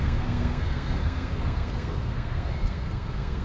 中央公園, Hsinchu City - Walking in the Park
Walking in the Park, traffic sound, birds sound, Childrens play area, Binaural recordings, Sony PCM D100+ Soundman OKM II